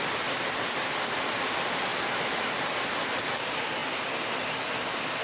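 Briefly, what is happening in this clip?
Steady rushing outdoor noise, even and unbroken.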